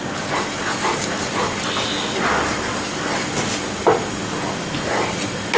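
A wooden spatula stirring a thick milk and cornflour pudding in a nonstick pan: soft scrapes through the mixture, with two sharp knocks of the spatula against the pan, about four seconds in and again near six seconds.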